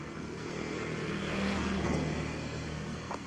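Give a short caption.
A road vehicle driving past.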